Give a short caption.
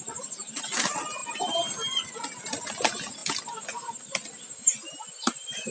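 A tame green pigeon flapping its wings as it flies onto a hand, among scattered sharp clicks and several short rising bird chirps.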